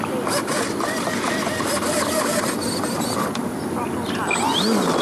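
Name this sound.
RC plane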